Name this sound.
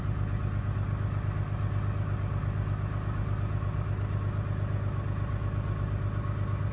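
boat engine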